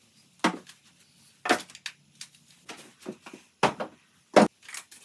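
A series of short, separate knocks and clatters as small cosmetics and objects are picked up and set down on a vanity table, about eight in all, the loudest about two-thirds of the way through.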